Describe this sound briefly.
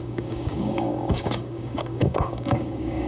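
Trading cards being handled, flipped through and set down on a tabletop: scattered soft clicks and taps.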